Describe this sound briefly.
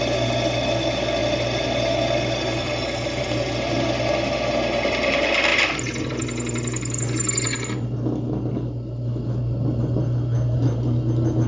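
Homemade drill press driven by a washing-machine motor, running steadily while an 8 mm bit drills through a 5 mm iron plate.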